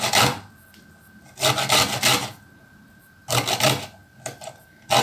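Knife chopping beetroot on a chopping board: quick runs of rapid strokes in short bursts, with brief pauses between them.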